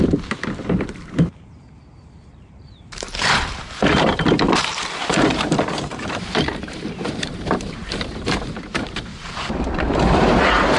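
Camping gear being loaded into a canoe: a series of hard knocks and thunks as a plastic barrel goes into the hull, then dry wooden sticks of firewood clattering as they are stacked in. Near the end comes a louder, steadier scraping rush as the canoe is pushed off from the shore.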